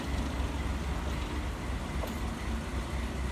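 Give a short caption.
Vietnam Railways D12E diesel-electric locomotive running at low speed, its engine a deep steady rumble that slowly fades as it moves away. A few sharp clicks come from the wheels on the rails.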